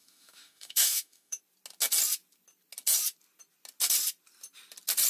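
Cordless impact driver run in short bursts, about once a second, hammering loose the bolts of the oil pickup tube inside a Kubota V2203 diesel's crankcase.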